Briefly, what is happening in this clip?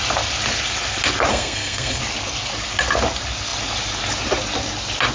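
Beef, chickpeas and tomato sauce sizzling in a stone-coated pan while being stirred with a spoon. The spoon knocks and scrapes against the pan several times at irregular intervals over a steady sizzle.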